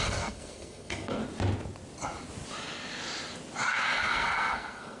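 Handling noises while tools and wood are moved about on a workbench: a low thump at the start, two sharp knocks a little over a second in, then a breathy hiss lasting about a second, about four seconds in.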